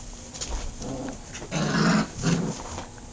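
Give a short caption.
Five-week-old puppies making play noises.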